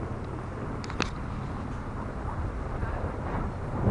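Wind buffeting the camera's microphone on an exposed lookout tower: a steady, uneven low rumble, with a couple of faint clicks about a second in.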